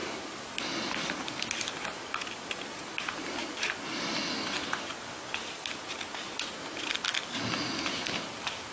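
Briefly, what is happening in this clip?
Irregular small clicks and taps of a hex key working the screws of a polymer AFG-1 style foregrip as it is taken apart, with soft handling of the plastic parts between them.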